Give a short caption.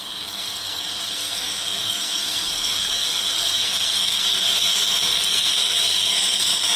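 Model train locomotive approaching and passing close by.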